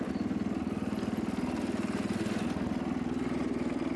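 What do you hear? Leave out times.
Wheel Horse garden tractor's engine running steadily under way as the tractor is driven, with no belt noise now that the drive belt has been freed from the flap it was dragging under.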